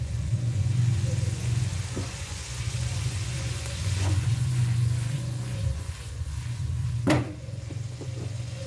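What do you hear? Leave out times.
Paneer cubes, ginger and green chilli sizzling in butter in a pan on a high flame as they are tossed.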